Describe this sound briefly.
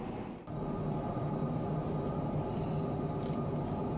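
Airbus A350-900 cabin noise in flight: a steady roar of airflow and engines with a low drone under it.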